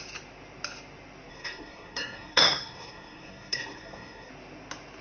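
Spoon clinking against a glass bowl in uneven taps while raw eggs and chopped vegetables are stirred together. The loudest clink comes about two and a half seconds in.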